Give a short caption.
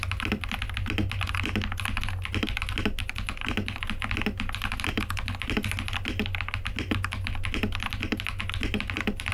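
Continuous typing on a Royal Kludge RK84 mechanical keyboard fitted with Akko Radiant Red linear switches: a dense, unbroken run of keystroke clacks.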